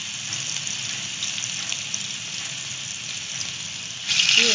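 Chapli kebabs, minced-meat patties topped with tomato slices, sizzling steadily as they shallow-fry in hot oil. The sizzle turns suddenly louder about four seconds in, followed by two sharp clicks.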